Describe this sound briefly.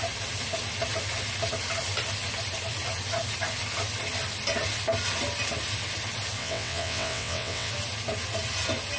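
Minced pork sizzling as it fries in hot oil in a pot, stirred with a spatula that knocks and scrapes against the pot at irregular moments.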